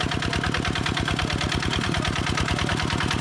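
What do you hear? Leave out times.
Two-wheel walking tractor's single-cylinder diesel engine running steadily with a rapid, even chug.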